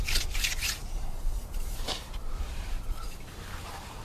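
Stone-tipped wooden drill grinding into a soft argillite stone pendant, with quick rasping strokes, several a second, that stop about a second in; a couple of single scrapes follow.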